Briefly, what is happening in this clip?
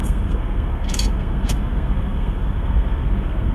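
A car moving slowly, heard from inside: a steady low rumble of engine and tyres, with a few scattered sharp clicks.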